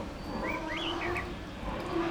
Sao Goncalo, levada towards Camacha - entrance to animal barn
at the entrance to unsettling animal barn. it sounded as if all evil was breaking loose inside.
Portugal, 6 May 2015, ~14:00